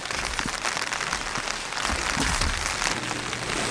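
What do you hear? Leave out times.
Steady rain pattering, with the crinkle and rustle of a plastic rain poncho moving close by.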